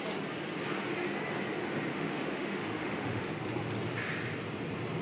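Catastrophe Canyon special effects: a loud, steady rumble while gas flame jets burn, with a short burst of hissing about four seconds in.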